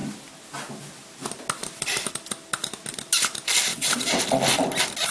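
Quick, dense scratching and rustling as a spray bottle's plastic straw is wiped dry with toilet paper. It is faint at first and grows busy and louder from about one and a half seconds in.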